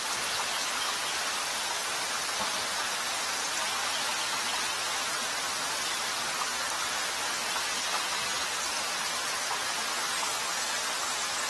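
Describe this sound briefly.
Steady, even hiss like falling rain.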